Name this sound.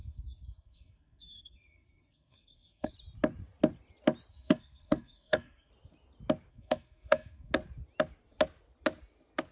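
wood chopping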